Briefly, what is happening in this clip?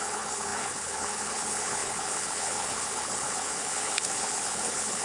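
1996 Dodge Ram 2500's Cummins turbo-diesel inline-six running steadily at low speed while towing an uprooted juniper on a chain.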